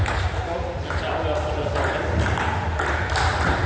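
Plastic table tennis ball in a rally, clicking off the bats and bouncing on the table in a string of short, sharp ticks.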